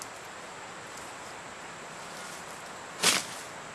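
Steady forest ambience with a thin, high, continuous insect whine and a few faint clicks. About three seconds in comes one loud, short crackling rustle.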